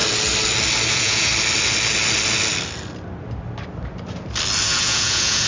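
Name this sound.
power ratchet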